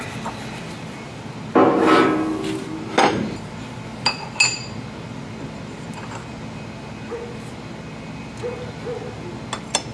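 Steel bearing races and a press driver clanking and clinking against a wheel hub on an arbor press. There is a short squeal about one and a half seconds in, a sharp clank, then two lighter ringing clinks, and a few soft clicks near the end.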